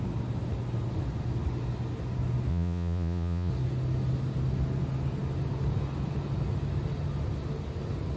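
Jet airliner taxiing: a steady low engine rumble with a hum, and a whine that starts rising near the end.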